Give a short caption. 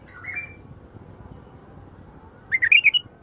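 White-eared bulbul (Iraqi bulbul) singing.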